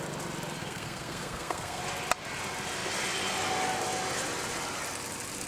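Steady noise of road traffic, swelling as a vehicle goes by in the middle, with one sharp click about two seconds in.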